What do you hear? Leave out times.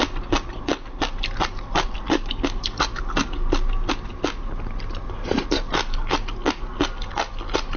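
Close-miked eating: wet chewing and crunching with many small mouth clicks as peeled, chilli-marinated shrimp and crunchy gong cai stems are chewed.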